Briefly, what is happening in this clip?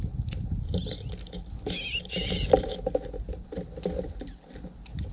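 Small birds pecking seed on a snow-covered platform feeder: many light, quick taps over a low rumble.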